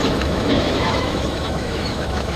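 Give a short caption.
Steady engine and tyre noise inside a vehicle's cab on a wet road.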